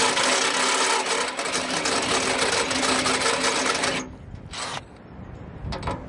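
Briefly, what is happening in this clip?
Cordless drill with a step bit cutting through the steel of a tractor loader bucket.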